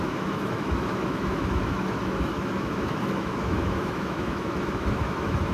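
Steady background noise: a constant, even hiss with a faint low hum, with no speech.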